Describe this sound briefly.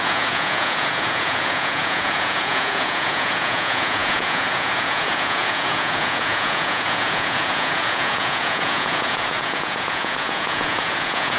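Waterfall pouring into a rock plunge pool: a steady, even rush of falling water.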